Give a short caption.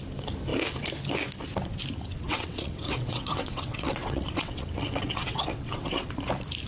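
Close-miked eating: crisp bites and crunching of raw vegetables such as cucumber and lettuce, with chewing of a spicy octopus salad, in many irregular crunches throughout.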